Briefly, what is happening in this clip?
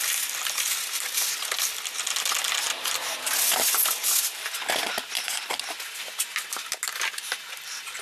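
Plastic bag crinkling and rustling, with many small clicks and taps of plastic parts and tools being handled while the blower's starter housing is put back together.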